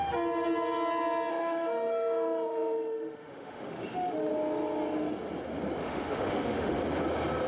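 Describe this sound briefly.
Metro-North push-pull train, cab car leading with GE P32AC-DM locomotive 225 pushing at the rear, sounding its horn for the grade crossing.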